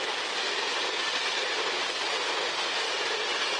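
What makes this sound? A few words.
train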